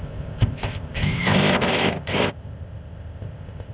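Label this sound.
car engine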